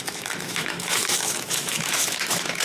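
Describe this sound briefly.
A sheet of origami paper being folded and creased by hand on a wooden table: irregular crinkling and rustling with many quick scratchy clicks as the folds are pressed flat.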